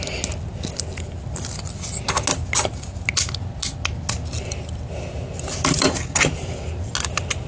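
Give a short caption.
Plastic Mega Bloks building bricks clicking and knocking as they are handled, fitted together and set down on a tabletop: scattered sharp clicks.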